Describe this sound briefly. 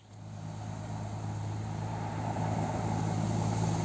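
A motor vehicle's engine running close by with a steady low hum.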